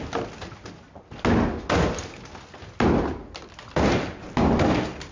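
Sledgehammers smashing into a plaster and wood-panelled interior wall: five heavy strikes at uneven intervals of about a second, each with a crash of cracking, breaking material.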